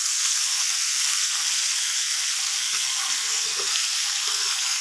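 Onion stalks, eggplant and potato frying in oil in a nonstick pan, cooked without water, giving a steady high sizzle. A spatula stirs them with soft scrapes.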